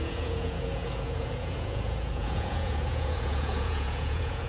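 A steady low engine rumble, like a motor vehicle running.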